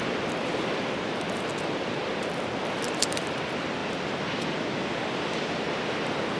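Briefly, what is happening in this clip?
A steady rushing outdoor noise with no pitch to it.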